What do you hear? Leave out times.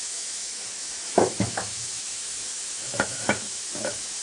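About ten sharp metallic knocks and clinks, spread unevenly, over a faint steady hiss: an Afghan kazan, the cast-aluminium pressure pot, and its lid being handled while the food inside is still boiling.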